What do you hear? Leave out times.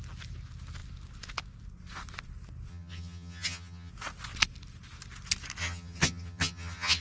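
A screw-in tree step being spun by hand into a pine trunk: irregular sharp clicks and creaks as its threads bite into the bark and wood.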